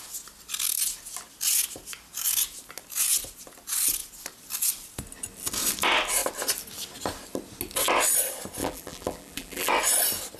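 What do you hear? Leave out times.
Kitchen prep sounds: potatoes handled and cut, with sharp knocks of a knife on a wooden board.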